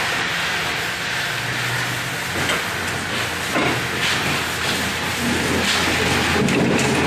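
Steady hand scrubbing of a red Scotch-Brite-type scuff pad over the painted steel fender of a Nissan Hardbody pickup, scuffing down flaking clear coat. A few light knocks come through about four and six seconds in.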